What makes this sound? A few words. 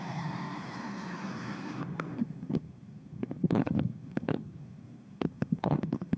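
refrigerator contents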